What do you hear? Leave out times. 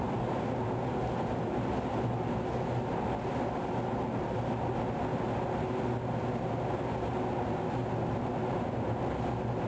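Paint booth air system running: a steady drone of rushing air with a constant low hum, unchanging throughout.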